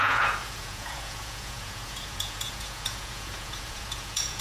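Ground beef frying in a pan, a steady low sizzle, with a brief louder hiss at the very start. A few light clicks from a spoon against the pan or a small dish come in the second half.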